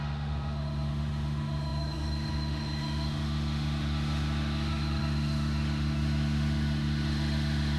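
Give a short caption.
Align T-Rex 700E electric RC helicopter hovering. Its rotors and motor give a steady hum with a high whine, growing gradually louder as it comes nearer.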